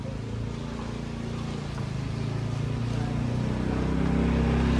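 An engine running steadily and growing gradually louder, like a motor vehicle drawing closer.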